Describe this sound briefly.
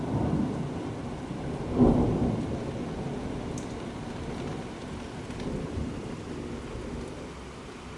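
Thunder from a severe thunderstorm over steady heavy rain.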